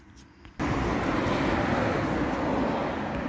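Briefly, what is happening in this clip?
A passing road vehicle.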